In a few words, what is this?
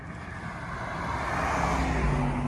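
road traffic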